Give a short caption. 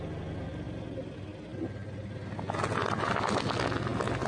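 Car tyre rolling slowly over objects on concrete and crushing them.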